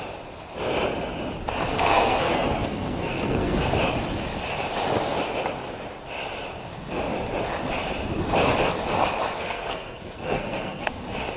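Skis hissing and scraping through chopped-up powder snow, with wind buffeting the microphone; the noise rises and falls every second or two.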